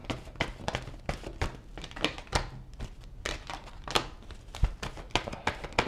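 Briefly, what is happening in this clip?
A deck of tarot cards being shuffled by hand: a quick, uneven run of soft slaps and flicks of card against card.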